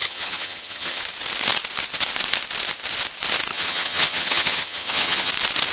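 Fabric camping gear rustling and crinkling as it is handled and stuffed into a bag, with scattered light clicks and knocks throughout.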